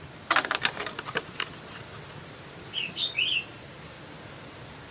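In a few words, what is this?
bamboo sawing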